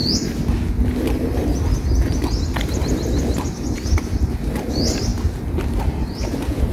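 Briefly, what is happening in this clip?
Small birds chirping faintly.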